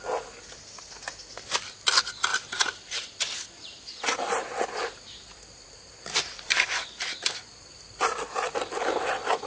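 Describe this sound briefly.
Stonework with mud mortar: a few sharp clinks and knocks of stone and trowel.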